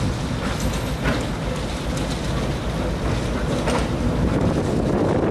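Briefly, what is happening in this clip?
A BR Class 08 diesel shunter approaching at slow speed.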